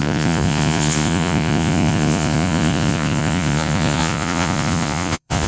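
An engine idling steadily, with a few faint clicks. Near the end the sound cuts out for a moment and a louder, lower outboard motor hum takes over as a center-console boat motors away.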